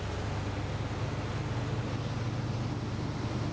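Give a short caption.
1969 Chevrolet Camaro SS/RS's fresh, factory-stock 350 cubic-inch, 300-horsepower small-block V8 idling with a steady, even rumble, running just as it is supposed to sound.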